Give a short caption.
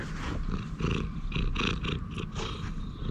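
Brown tabby cat purring steadily right at the microphone while being stroked, with the rustle and knock of fur and hand brushing against the camera.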